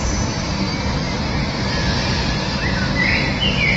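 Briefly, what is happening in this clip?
Outdoor ambience of a steady background hiss.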